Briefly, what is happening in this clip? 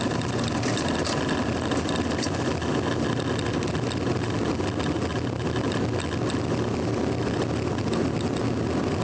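Car running along a road, heard from inside the cabin: a steady rumble of engine and tyre noise with a few faint ticks.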